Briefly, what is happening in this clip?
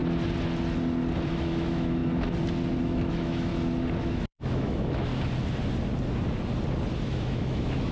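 A boat's motor running steadily under way, with wind and water rushing over the microphone.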